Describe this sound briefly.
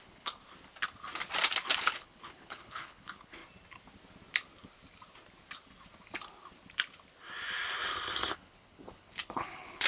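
A person chewing and crunching food.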